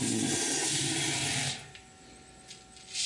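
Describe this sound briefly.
A can of Great Stuff polyurethane expanding foam spraying into a hollow statue in four bursts, with short pauses between them.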